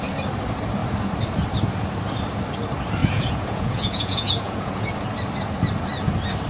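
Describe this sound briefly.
Caged budgerigars giving short, high, scattered chirps and squeaks over a steady low hum.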